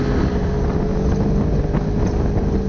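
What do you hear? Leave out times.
Polaris RZR XP 1000 side-by-side's twin-cylinder engine running steadily while driving.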